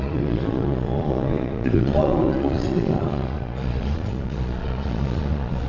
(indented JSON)
{
  "title": "Pau. Tour de France 'caravan'",
  "date": "2011-07-15 11:44:00",
  "description": "Le Tour 'caravan'. An advertising and promotional vehicle cavalcade that precedes the racing cyclists approximately one hour before the actual race itself passes by. Sound bouncing around in between the buildings from the next street, 300m away",
  "latitude": "43.31",
  "longitude": "-0.38",
  "altitude": "211",
  "timezone": "Europe/Paris"
}